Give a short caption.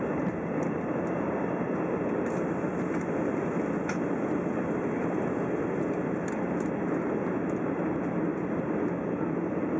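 Cabin noise inside an Airbus A320 airliner on descent: a steady rush of airflow and engine noise.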